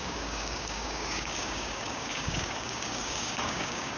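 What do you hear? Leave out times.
Skewered turkey meat sizzling over hot charcoal on a mangal grill, a steady hiss, with a few light clicks as the metal skewers are handled.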